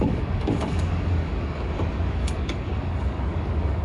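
Scattered light clicks and taps of hands working a car's factory front-door speaker loose from its mounting in the door panel, over a steady low background rumble.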